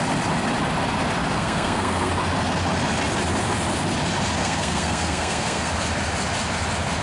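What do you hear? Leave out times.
A diesel-hauled freight train passing close by.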